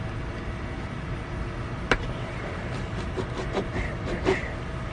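A plastic fly swatter and hands tapping and handling a cardboard toy box: one sharp tap about two seconds in and a few softer taps later, over a steady low rumble.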